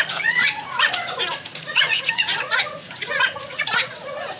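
Children's high voices calling out, squealing and giggling in short overlapping bursts during a playground game.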